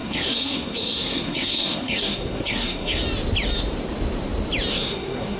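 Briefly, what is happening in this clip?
A bird chirping.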